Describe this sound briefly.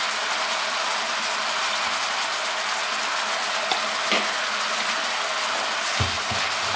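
Meat and onion sizzling steadily as they fry in an electric hot pot, stirred with wooden chopsticks, with a few sharp clicks as the chopsticks knock against the pot.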